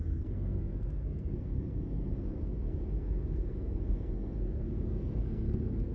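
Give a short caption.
Engine and road noise heard from inside the cab of a Toyota Land Cruiser Troop Carrier ("Troopy") driving along.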